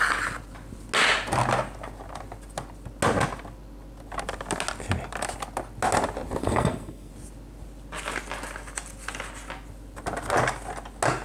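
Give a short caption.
Hard plastic body of a Fisher-Price Alpha Probe toy spaceship being handled and turned over on a wooden table: scattered clicks, knocks and rubbing.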